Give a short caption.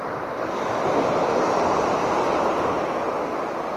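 Small surf waves breaking and washing up a sandy beach.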